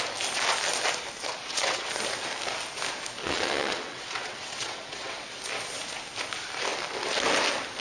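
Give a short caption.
Bare feet shuffling and stepping on padded exam mats.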